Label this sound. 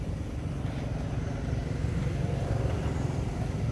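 vehicle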